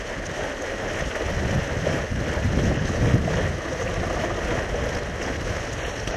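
Steady wind buffeting the microphone on an open lakeshore, with lake water lapping at the rocks, a little stronger in the middle.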